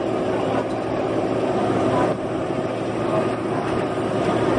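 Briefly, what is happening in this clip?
Steady drone of jet aircraft engines, a constant hum with several steady tones running through it.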